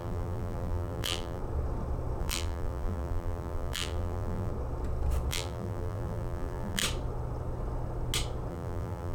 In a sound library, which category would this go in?
Sound effects > Objects / House appliances